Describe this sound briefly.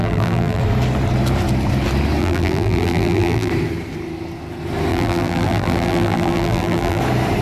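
1965 Mercury M100's freshly rebuilt 300 cubic-inch straight-six idling steadily.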